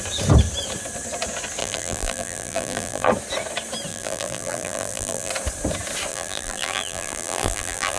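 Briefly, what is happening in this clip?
Outdoor lakeside ambience: a steady high-pitched insect drone with scattered faint bird chirps. A few sharp knocks stand out.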